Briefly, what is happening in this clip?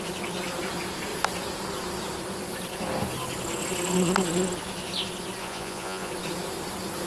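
Bees buzzing around flowering lavender, a steady hum.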